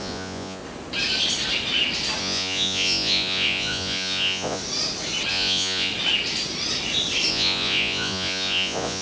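Birds chirping in a dense, continuous, high-pitched chatter that starts suddenly about half a second in and stops suddenly near the end.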